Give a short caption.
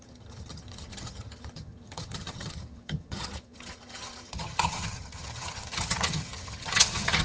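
Plastic candy bag crinkling as it is tipped.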